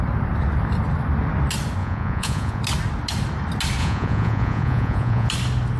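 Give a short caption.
Backsword blades clashing in a fencing bout.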